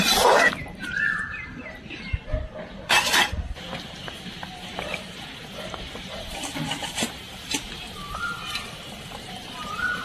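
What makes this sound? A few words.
cooking utensil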